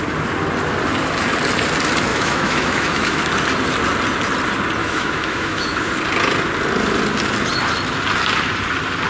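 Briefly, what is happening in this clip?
Steady outdoor background noise with short, scattered bird chirps.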